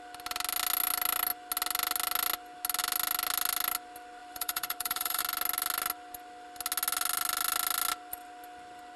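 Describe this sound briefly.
Ball-peen hammer tapping a socket to drive a needle bearing into a through-bore in a cast transaxle case, a Wheel Horse 8-speed.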